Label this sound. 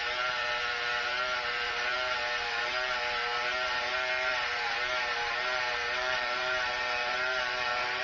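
hair clippers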